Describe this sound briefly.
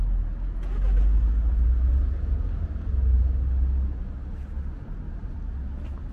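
Urban street traffic.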